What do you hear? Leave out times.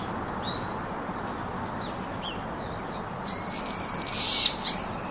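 Bird calls.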